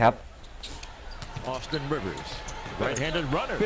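Live basketball game sound: arena crowd noise with a ball bouncing on the hardwood court. A man's voice comes in over it from about two seconds in.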